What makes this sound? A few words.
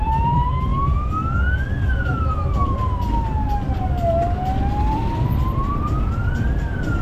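siren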